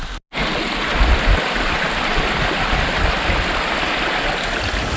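A mountain stream running over rocks as a steady, even rush of water, after a brief cut-out about half a second in.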